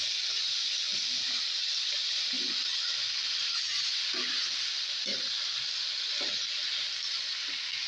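Shredded napa cabbage and tofu sizzling steadily in hot oil in a wok while a spatula stirs them, with a few sharp knocks of the spatula against the pan.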